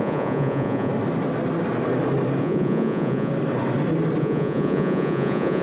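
Radio-controlled model truck's sound module playing a diesel truck engine, a steady running drone with no breaks.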